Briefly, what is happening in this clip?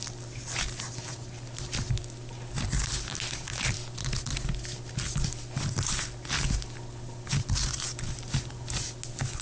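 Thick tan slime being stretched and kneaded by hand, giving irregular crackling, tearing and sticky popping.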